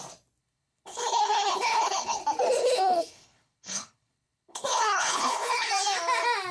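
Toddler laughing in two long bouts, each led in by a short burst of voice.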